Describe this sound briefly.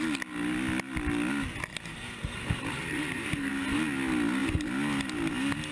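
KTM motocross bike's engine ridden hard, its revs rising and falling over and over as the rider accelerates, shifts and backs off around a dirt track, heard from on board.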